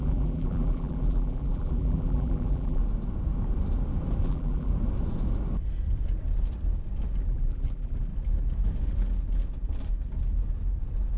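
Wind buffeting a camera mounted on the outside of a moving car, mixed with road and tyre noise: a loud, steady low rumble. It thins out a little about five seconds in and cuts off suddenly near the end.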